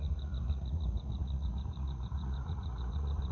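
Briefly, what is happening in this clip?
Outdoor ambience of a steady high, evenly pulsing insect trill over a low wind rumble on the microphone, with a few short chirps from birds or frogs.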